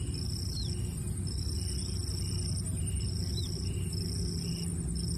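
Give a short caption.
Insects chirring.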